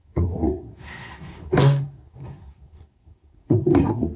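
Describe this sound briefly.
Wooden marble-run blocks and track pieces being set down and fitted together: a series of sharp wooden knocks and clacks.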